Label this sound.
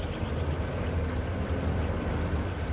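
freight train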